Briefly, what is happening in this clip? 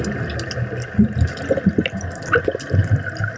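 Scuba diver's regulator breathing underwater.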